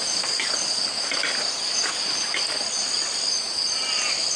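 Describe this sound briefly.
Night chorus of forest insects: a steady, high-pitched ringing of several overlapping tones that does not let up, with a few faint scattered clicks and calls beneath it.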